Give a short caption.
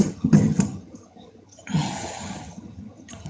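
Handling sounds of a Casio scientific calculator being set down on a sheet of paper and switched on.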